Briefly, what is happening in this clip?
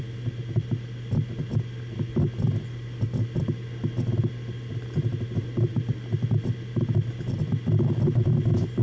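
Seagate Enterprise Capacity 2.5 HDD v3 (ST1000NX0313), a 1 TB 7200 rpm drive, seeking hard during an operating-system boot. The head actuator makes rapid, irregular clicking and chattering over the steady hum of the spindle, with a few short quieter spells.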